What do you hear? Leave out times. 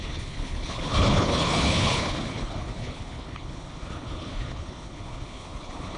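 Small sea waves breaking and washing up a sandy shore: a continuous surf hiss that swells and eases with each wave.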